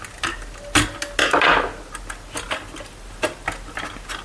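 Small clicks and ticks of a screwdriver and wire being handled on a plastic PVC switchboard, with a short rubbing noise about one and a half seconds in.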